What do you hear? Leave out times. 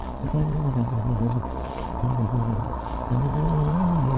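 A man's low voice talking in short phrases with pauses, over a steady low rumble.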